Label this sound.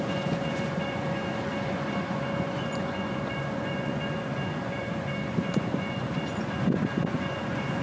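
train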